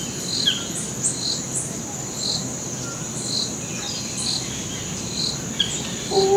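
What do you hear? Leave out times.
Rainforest ambience.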